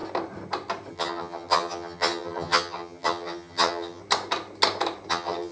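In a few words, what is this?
ratchet wrench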